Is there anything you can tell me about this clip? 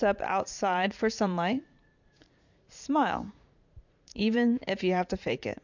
Speech > Solo speech
How to Boost Your Mood in 5 Minutes
A quick, uplifting how-to for improving your mood fast. Great for wellness, mental health, or motivational content. Script: "Take five deep breaths. Stretch your arms and legs. Drink a glass of water. Step outside for sunlight. Smile — even if you fake it, it helps!"
HowTo, MentalHealthMatters, LifeSkills, PositiveVibes, BoostYourMood, SelfCareTips, FeelGood